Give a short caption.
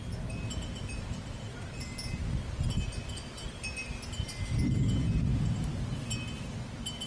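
Wind chimes tinkling on and off.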